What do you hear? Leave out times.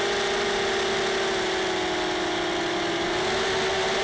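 Brushless motors and propellers of a ZMR250 racing quadcopter, heard from its onboard camera.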